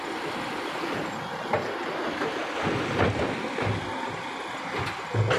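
Dump truck running with its bed raised as soil and rocks slide out of the tipper, with a steady rushing noise and a few heavy thumps, the loudest near the end.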